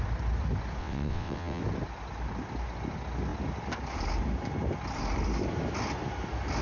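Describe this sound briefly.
Heavy diesel engines of a wheel loader and a dump truck idling close by, with a few sharp metal clinks as the tow chain is handled.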